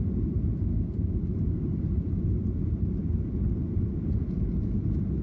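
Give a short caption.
Steady low rumble of a Boeing 737-800's CFM56-7B jet engines and rushing air, heard inside the passenger cabin during the climb after takeoff.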